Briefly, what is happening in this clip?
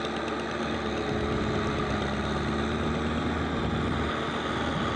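Kubota M6040SU tractor's diesel engine running steadily under load while it pulls a rear rotary tiller through a muddy paddy field.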